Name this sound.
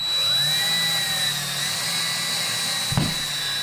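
cordless drill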